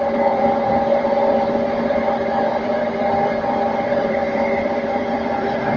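Tailings dewatering vibrating screen and its electric motors running: a steady mechanical hum with several held tones over a rushing noise.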